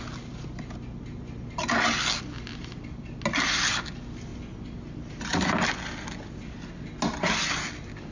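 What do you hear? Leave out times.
A slotted spatula scraping and scooping through cinnamon sugar in a baking pan, tossing hot polvorones cookies to coat them.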